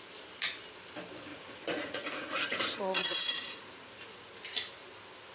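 A steel ladle clinking and scraping against a metal pot while stirring fennel seeds in hot oil, with several sharp clinks and a light frying sizzle.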